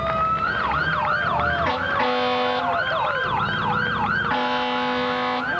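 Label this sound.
fire engine siren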